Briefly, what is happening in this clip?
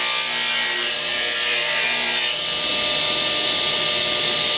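Table saw running steadily while its blade cuts shallow spline slots across the corner of a small mitered wooden box pushed through on a jig.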